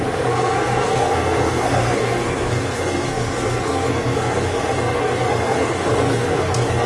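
Sliced pork frying in a pan, a steady sizzle as it is stirred with chopsticks, over a steady low hum, with one light click about six and a half seconds in.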